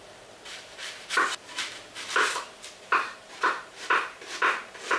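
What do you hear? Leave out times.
Kitchen knife cutting an onion on a wooden cutting board.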